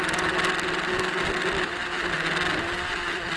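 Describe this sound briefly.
Radio-controlled model powerboat's motor running at speed, heard through a camera mounted on the boat, with a hiss of water along the hull.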